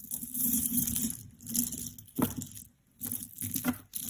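Hands rummaging through and pulling out a tangle of beaded costume-jewelry necklaces on a cloth-covered table: rustling and crinkling in three short bursts, with a few sharp clicks of beads and metal.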